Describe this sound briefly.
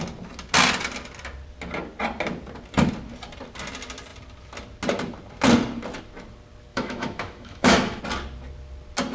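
Sheet-aluminium cowling panel being fitted onto a turboprop engine nacelle and its Dzus quarter-turn fasteners turned with a hand tool.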